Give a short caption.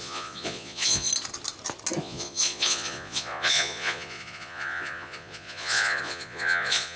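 A run of sharp clicks and knocks from tools and fittings being handled while a pillar tap is secured under the counter.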